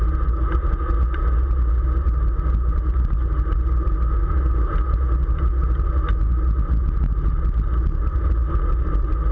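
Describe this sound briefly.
Wind buffeting the microphone of a camera on a road bicycle while riding, a steady low rumble with a constant hum running through it.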